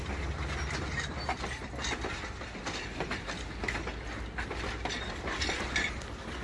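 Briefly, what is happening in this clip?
Passenger railroad cars rolling past close by, their wheels clicking and clattering over the rail joints over a low rumble. The sound eases as the last coach moves off.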